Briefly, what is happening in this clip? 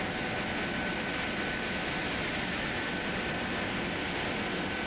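Regenerated rice production line running: the steady, loud noise of the stainless-steel belt dryer, conveyors and their electric motors, with a faint steady whine.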